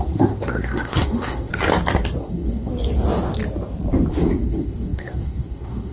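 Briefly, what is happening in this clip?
Close-up biting and chewing of a meat stick, with many short mouth clicks and a few low rumbles.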